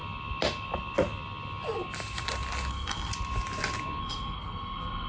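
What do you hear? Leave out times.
Irregular light clicks and knocks of plastic baby bottles, breast-pump parts and a tissue pack being picked up and set down on a tabletop.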